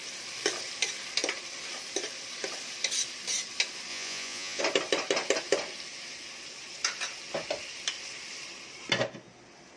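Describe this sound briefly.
Chopped onions and curry leaves sizzling in hot oil in a steel pot, stirred with a metal spoon that clicks and scrapes against the pot.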